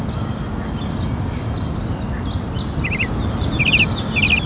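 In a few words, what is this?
bird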